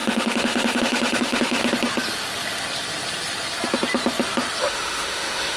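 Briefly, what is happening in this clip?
Shoebill clattering its bill.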